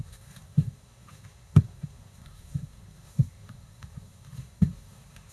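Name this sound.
model tyre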